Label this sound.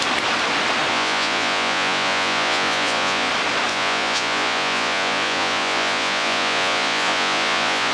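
thunderstorm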